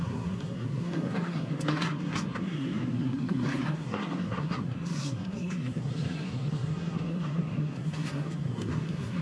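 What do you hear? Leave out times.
Excavator's diesel engine and hydraulics running steadily, heard from inside the operator's cab. Scattered knocks and scrapes come through as the bucket and hydraulic thumb work through dirt and stumps.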